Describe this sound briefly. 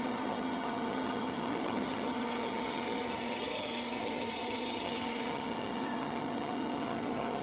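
MK-65 screw oil press running steadily under load while pressing nigella (black cumin) seeds: its electric motor and gearbox give a steady mechanical drone with several constant whining tones.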